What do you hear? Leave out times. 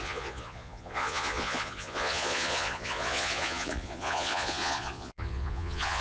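Water splashing and dripping as a wet gill net is hauled up out of a shallow lake.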